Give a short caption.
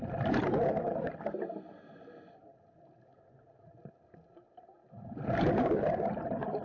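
Scuba diver breathing underwater through a regulator.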